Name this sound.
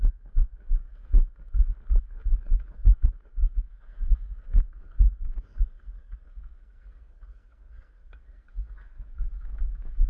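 footsteps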